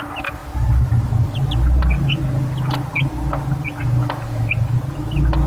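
Young Australorp chicks peeping softly in short, scattered calls, with sharp little clicks and scratches from pecking and scratching in the feed and litter.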